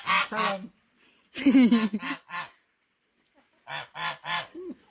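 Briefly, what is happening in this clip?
Domestic geese honking: short, loud calls in quick runs of two to four.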